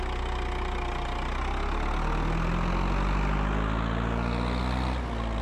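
Ursus tractor's diesel engine running close by while pulling a loaded hay trailer. Its pitch rises slowly over a few seconds and drops back about five seconds in.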